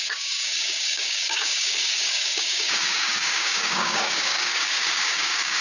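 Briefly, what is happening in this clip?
Kimchi fried rice with chicken breast sizzling in a frying pan while a wooden spatula stirs and scrapes through it, with frequent small clicks and taps.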